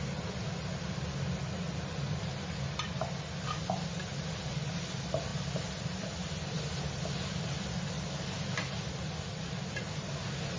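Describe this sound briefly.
Mushrooms and tomatoes sizzling in a frying pan while a spatula stirs them, with scattered scrapes and taps of the spatula against the pan, over a steady low hum.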